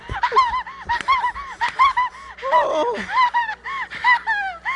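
A woman's voice giving a long run of short, high-pitched, goose-like honking cries, about three a second. This is an exaggerated comic vocal outburst by an actress on stage.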